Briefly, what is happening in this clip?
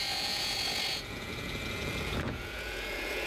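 An old Bosch Combi lathe, driven by its drill motor, running steadily while a wooden dowel is turned.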